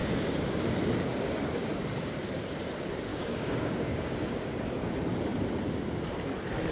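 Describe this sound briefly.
Sea surf washing against rocky shore with wind on the microphone: a steady rush of noise that swells and eases with the waves.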